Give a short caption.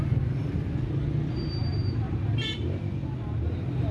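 Busy street noise of a crowded lane: vehicle engines rumbling and people's voices.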